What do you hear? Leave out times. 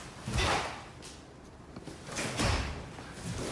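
Karate gi snapping and bare feet thudding on a wooden floor as each technique of the Heian Nidan kata is thrown: about nine sharp snaps at irregular spacing.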